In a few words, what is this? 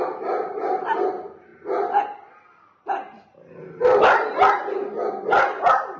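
dog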